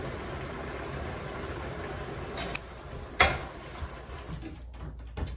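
A steady low hiss, then one sharp clack about three seconds in and a few faint knocks after it: kitchen utensils knocking against a cooking pan.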